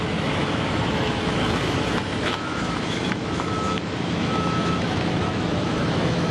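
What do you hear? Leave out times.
Cars driving past close by, with engine and tyre noise, over which a reversing alarm beeps again and again.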